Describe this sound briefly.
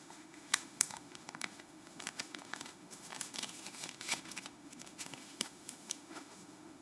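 Plastic packet of fishing hooks crinkling and rustling as it is handled, with many short sharp crackles.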